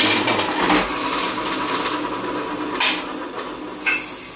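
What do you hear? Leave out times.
Can seaming machine's electric motor running with a steady hum while it seams a lid onto a clear plastic can.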